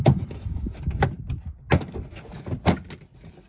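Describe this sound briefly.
Plastic retaining clips of a 2019 Toyota RAV4's interior trim panel snapping loose as the panel is pulled off by hand: a run of about nine sharp pops and knocks.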